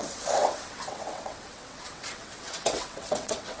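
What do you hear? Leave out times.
Dalmatian puppy's claws clicking on a wooden floor as it walks about: a scatter of light, irregular ticks.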